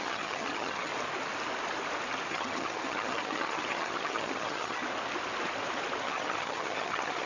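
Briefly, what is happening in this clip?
Steady rushing of flowing water from a stream, an even hiss that does not change.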